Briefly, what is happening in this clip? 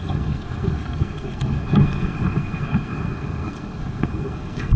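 Kayak being paddled: paddle blades dipping and dripping against a low steady background.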